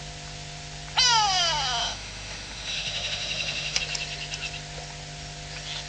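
Grey go-away bird giving one loud, nasal alarm call that falls in pitch, in distress at a hawk eagle nearby; a rapid, high-pitched bird chatter follows about a second later.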